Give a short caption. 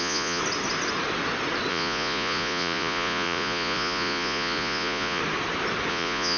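Forest river flowing with a steady rush.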